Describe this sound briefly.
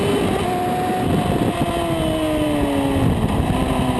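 Aprilia RSV4 sport bike's V4 engine at racing speed on track.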